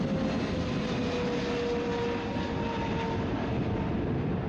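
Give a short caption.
Arriving United Airlines Boeing 777-300 twin-engine jet passing close by on approach: loud, steady jet engine noise with a tone that slowly falls in pitch as it goes past.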